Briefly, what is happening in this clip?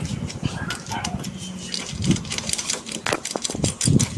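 Irregular metallic clicks and clinks of a hand wrench, which looks like a ratchet, working the bolts on an air-cooled motorcycle cylinder head.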